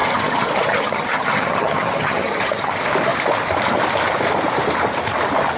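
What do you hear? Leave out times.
Dogs wading and splashing through shallow river water: irregular small splashes over a steady wash of water noise.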